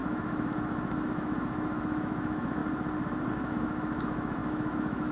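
Room tone: a steady hiss and low hum with a faint steady tone, and a few faint ticks.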